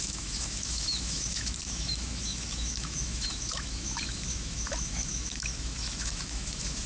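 Bare hands scooping and pressing wet mud and sloshing in a shallow muddy puddle: many small wet clicks and light splashes. The mud is being packed in to close an eel burrow.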